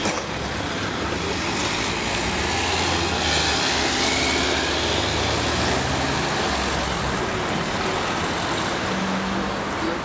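City street traffic, with a car's engine driving past close by, loudest around the middle.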